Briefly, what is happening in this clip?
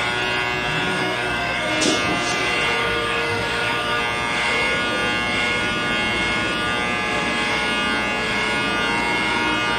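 Electric hair clippers buzzing steadily while cutting hair, with a few faint clicks.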